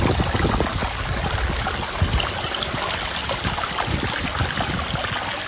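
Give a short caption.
Small mountain stream splashing and trickling over rocks in a steady rush of water.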